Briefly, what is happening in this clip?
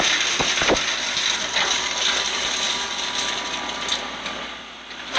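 Wood chipper shredding branches.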